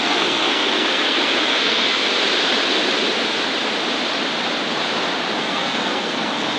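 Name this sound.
ambient noise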